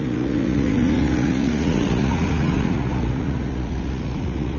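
Street traffic: a motor vehicle's engine drone passes close by, swelling about a second in and easing off again, over the steady hum of the road.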